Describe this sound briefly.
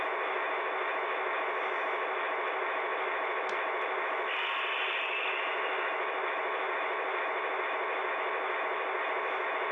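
QSI Quantum sound decoder in an HO-scale Atlas Fairbanks-Morse Train Master diesel, playing its recorded diesel engine sound through the model's on-board speaker, running steadily with the locomotive standing still.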